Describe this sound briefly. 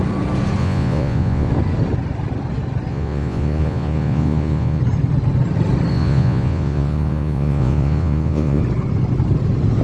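Busy city street traffic at low speed: motorcycle and auto-rickshaw engines running with a steady low rumble.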